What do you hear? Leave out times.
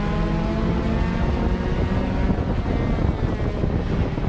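Four-cylinder race car engine running hard on an oval. The revs fall and rise again as the car goes through the turns.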